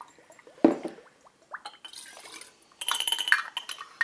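Juice poured through a metal funnel into glass swing-top bottles, with clinks of glass and funnel; a sharp knock about a second in is the loudest sound, and a steady pouring hiss sets in about three seconds in.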